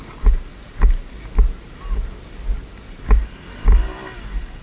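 Footsteps of someone walking through long grass, heard as regular dull thumps about two a second, jolting the camera that the walker carries.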